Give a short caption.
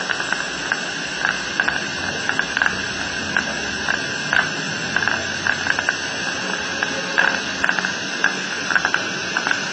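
Dental suction running: a steady, faintly whistling hiss with many small irregular clicks and crackles.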